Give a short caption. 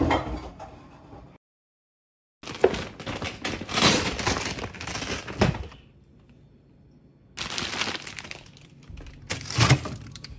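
Groceries being unpacked and put into a fridge: plastic bags and packaging crinkling and rustling, with thunks and clicks of containers being set down. The sounds come in short bursts broken by brief gaps.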